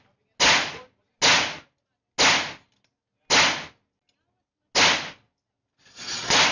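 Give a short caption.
Gunshots fired one at a time at an indoor shooting range.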